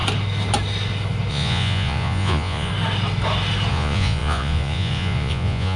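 Wood lathe running with a steady low hum, with a few light clicks and scrapes near the start.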